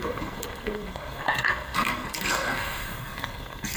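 Metal spatula stirring and clanking against a steel karahi of steaming curry, with two sharp clanks about one and a half seconds in and a few lighter knocks, over a faint sizzle from the pan.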